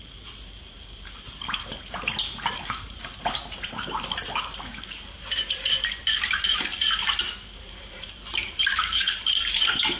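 A puppy pawing at the water in its dog bowl: faint small splashes and drips with light taps of the paw against the bowl, coming and going in clusters.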